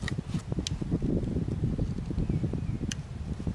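Wind buffeting the microphone outdoors: an irregular low rumble, with a few faint clicks.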